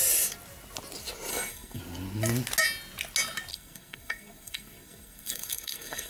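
Close-up eating sounds: a short hiss of sucked-in air, a brief hummed "mm", two sharp clicks of wooden chopsticks on a stainless steel plate, then crunching bites into fried chicken.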